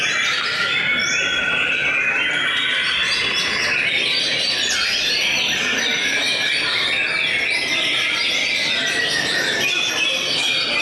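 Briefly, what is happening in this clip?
White-rumped shamas singing in a contest: a dense, unbroken stream of quick, varied whistled phrases, several birds' songs overlapping.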